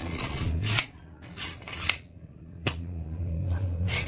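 Rubbing and scraping of hands working on the freshly glued wooden knife sheath, in two stretches with a few sharp clicks between them.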